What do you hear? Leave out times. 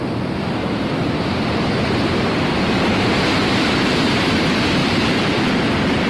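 Sea surf and wind.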